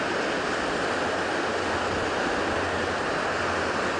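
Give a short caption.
A steady, even rushing noise like running water or wind, with no rise and fall.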